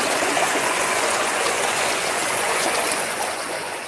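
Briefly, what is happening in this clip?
Muddy floodwater rushing out of a corrugated culvert and splashing around a large log lodged in the channel.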